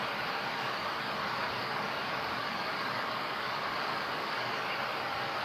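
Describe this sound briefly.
Steady rushing noise on the flight deck of a Boeing 737 MAX taxiing after landing: the engines at idle with the cockpit air-conditioning, even and unbroken.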